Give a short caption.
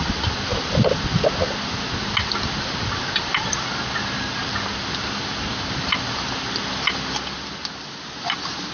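Kitchen knife slicing green eggplant on a wooden cutting board.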